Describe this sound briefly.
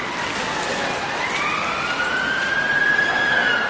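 An emergency vehicle's siren wailing, its pitch sliding slowly down and back up, over a steady hiss of rain and traffic.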